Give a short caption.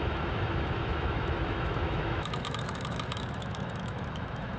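Shimano Baitrunner spinning reel ticking fast and steadily as a hooked catfish strips line off the spool on a long run.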